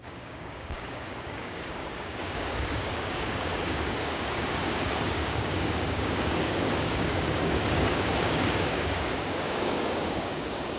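Sea surf washing over rocks: a steady rush of waves that builds gradually, with a brief louder surge near the end.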